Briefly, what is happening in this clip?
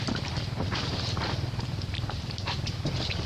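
Dry leaf litter crackling and rustling under macaques moving over the forest floor, over a steady low hum.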